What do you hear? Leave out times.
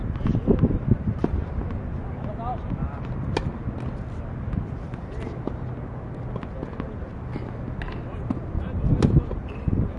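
Tennis serve practice: sharp racket-on-ball hits and ball bounces.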